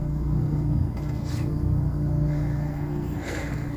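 Minn Kota electric trolling motor running steadily under way, a low even hum.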